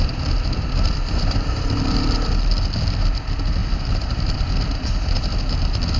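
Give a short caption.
Motorcycle riding at freeway speed: a steady rush of wind buffeting the microphone over road noise, with the engine's note rising and falling faintly a few times.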